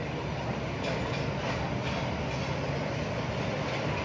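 Steady rumble of many motorbikes and scooters riding off a ferry's loading ramp, their small engines running together as they come ashore. There is a sharp click near the end.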